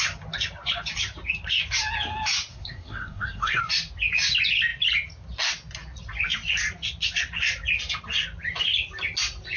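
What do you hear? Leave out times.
Pet budgerigars warbling and chattering: a busy, uneven stream of short sharp chirps, clicks and squawks.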